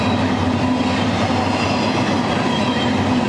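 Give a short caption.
Double-stack intermodal train of loaded container well cars rolling past at speed: a steady, loud rumble and rattle of steel wheels on rail.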